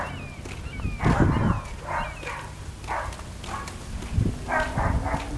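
Dogs barking and yipping in a quick, irregular series of short calls, some with high yelping tones.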